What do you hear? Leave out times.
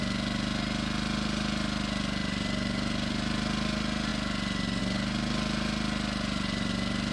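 Firman W01785 inverter generator's small engine running steadily at a low, even speed, its pitch dipping slightly now and then.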